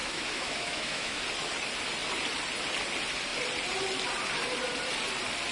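Water from an artificial stepped waterfall running and splashing down stone steps and a sloped channel, a steady even splashing.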